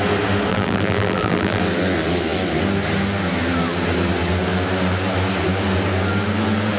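Engines of several small winged dirt-track sprint cars running at racing speed around an indoor dirt oval, their pitch wavering up and down as they drive through the turns.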